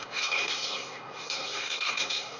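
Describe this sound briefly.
A cleaning rod working a nylon bore brush back and forth through a Remington 870 shotgun barrel.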